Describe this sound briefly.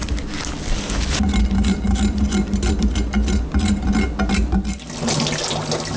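Close-up kitchen prep sounds. First, small wet clicks of raw squid being handled.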